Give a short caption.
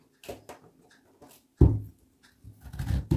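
Kitchen knife cutting a peeled pear on a wooden cutting board.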